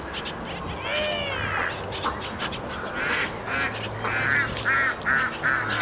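Domestic ducks quacking on the water: one drawn-out call about half a second in, then a run of about half a dozen short quacks in quick succession in the second half.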